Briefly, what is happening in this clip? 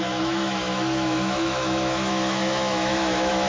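Super stock 4x4 pulling truck's engine running hard at high revs while dragging the weight sled.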